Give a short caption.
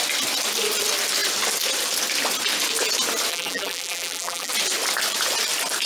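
Rain falling: a steady hiss with many separate drops ticking sharply close by.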